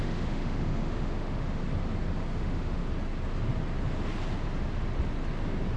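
Wind buffeting the microphone in a steady, low rush, with sea waves washing against rocks along the breakwater.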